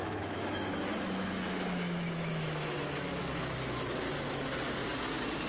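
A P-3 Orion's four turboprop engines and a P-8 Poseidon's twin jet engines passing low overhead in formation: a loud, steady rumble of engines and propellers. A droning tone in it drops in pitch from about a second in, as the pair go over.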